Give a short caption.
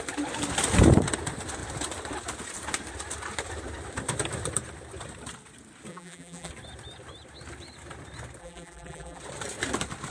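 Domestic racing pigeons cooing and stirring inside a wooden loft.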